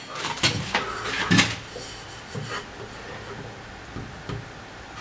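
A few light knocks and clatters of a metal piece being picked up and set down on a workbench, bunched in the first two seconds, then only faint ticks over a steady hiss.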